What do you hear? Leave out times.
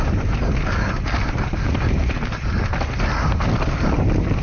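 Mountain bike ridden fast down a dirt trail: wind buffeting the microphone over a steady rumble of tyres on the ground, with frequent quick rattles and knocks from the bike over bumps.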